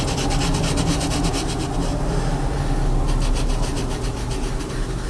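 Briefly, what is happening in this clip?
Faber-Castell Polychromos coloured pencil rubbing on a colouring-book page in quick, short shading strokes. It makes a steady, soft scratching, with a few brief breaks where the pencil lifts.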